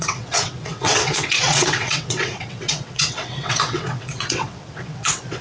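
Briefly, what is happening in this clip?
A person chewing a thin chilli-sauce potato chip with the mouth closed, a run of faint, irregular crunches.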